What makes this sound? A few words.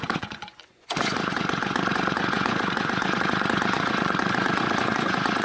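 chainsaw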